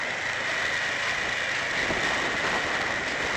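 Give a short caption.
Gasoline snowblower engine running steadily as it clears snow and throws it from the chute.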